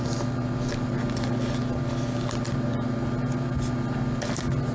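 Trading cards being handled and set down on a tabletop: a few light clicks and ticks, strongest near the end, over a steady low hum.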